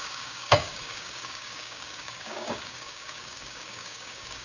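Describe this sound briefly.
Diced chicken thigh sizzling in oil in a hot steel wok.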